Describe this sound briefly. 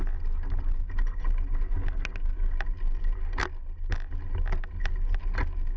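Mountain bike ridden over rough dirt, heard from a GoPro mounted on its frame.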